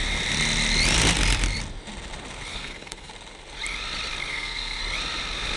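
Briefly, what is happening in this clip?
Electric RC truck's motor whining, rising and falling in pitch with the throttle, over the rumble and rattle of the chassis bouncing across the ground; the rattling comes from a broken front wheel hub.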